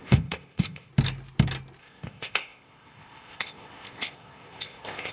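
Wrench work on the 16 mm underbody bolts: a run of sharp metallic clicks about every half second, the first few each followed by a short low hum, then a few fainter clicks near the end.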